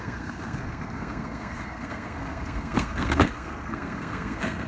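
Steady outdoor background hiss, with a few short rustles and knocks about three seconds in as a padded carp sling holding a fish is set down and opened on the grass.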